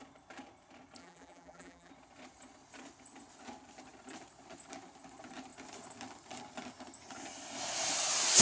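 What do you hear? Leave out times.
Homemade sugar rocket motor igniting.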